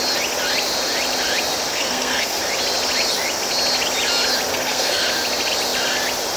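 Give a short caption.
Outdoor ambience of insects chirping in repeated pulsing bursts, with faint short calls that rise and fall in pitch and a steady low hum underneath.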